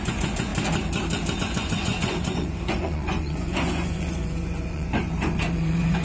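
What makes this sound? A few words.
hydraulic breaker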